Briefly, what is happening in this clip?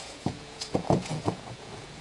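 Scattered clicks and light rustling of a cardboard hang card and its plastic tag fasteners being worked off a new pair of motocross gloves by hand.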